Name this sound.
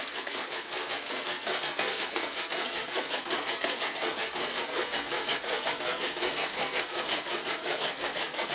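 kitchen tool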